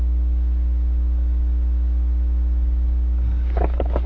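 Steady electrical mains hum. About three and a half seconds in, a quick run of clicks and rattles sets in as small toy animal figures are handled and picked through.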